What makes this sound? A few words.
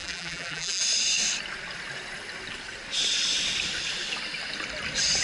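scuba regulator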